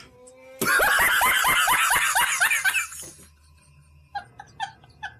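A man laughing hard in a fast run of ha-ha pulses, then a softer run of short chuckles near the end.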